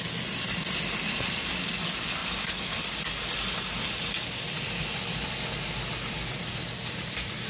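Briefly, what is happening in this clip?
Model train running on the layout's track: a faint steady hiss of wheels on rail with light clicks.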